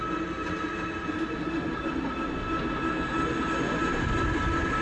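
ICON Vulcan 3D construction printer running: a steady high machine whine over a low rumble, growing a little louder near the end.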